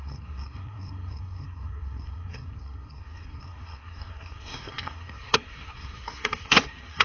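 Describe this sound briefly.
Insect chirping in a high, evenly repeated pulse over a steady low rumble.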